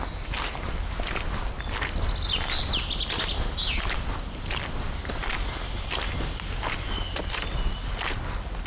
walk through forest after thunderstorm
Steps, birds, wind... Recorded june 2, 2008 - project: "hasenbrot - a private sound diary"